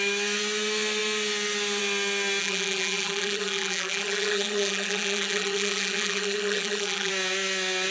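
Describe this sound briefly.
Stihl two-stroke chainsaw running at high revs while cutting into a log.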